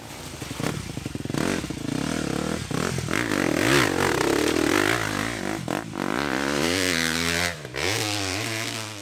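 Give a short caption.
Enduro dirt bike engines revving up and easing off over and over, the pitch rising and falling. The sound changes abruptly several times, switching from one bike to another.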